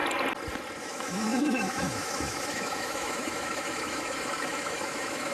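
Shallow stream water running steadily, with hands working in it. A short voice sound about one and a half seconds in.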